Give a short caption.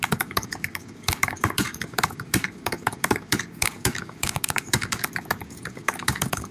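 Typing on a computer keyboard: a quick, irregular run of key clicks as a sentence is typed out.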